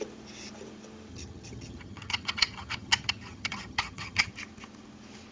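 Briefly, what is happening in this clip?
Stainless-steel top section and glass tank of a Wotofo Serpent Mini rebuildable tank atomizer being screwed onto its deck by hand: a run of small metallic clicks and scrapes from the threads, in two spells.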